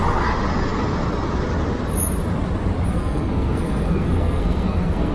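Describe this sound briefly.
Steady street traffic: cars and a truck driving past on a wet road.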